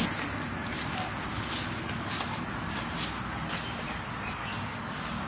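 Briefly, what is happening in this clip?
A steady, high-pitched chorus of crickets and other night insects chirring without a break.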